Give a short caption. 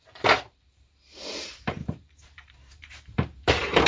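Plastic housing and metal parts of a Holzfforma G366 chainsaw being handled and fitted together by hand: irregular clicks and knocks.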